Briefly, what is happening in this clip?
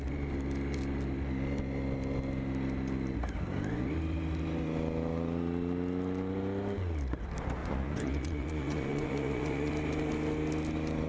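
Motorcycle engine running at highway speed under wind rush.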